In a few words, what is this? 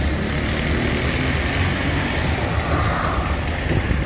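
background noise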